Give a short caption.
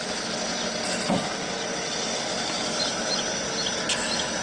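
Home-built tennis ball machine launching balls fed into it by hand.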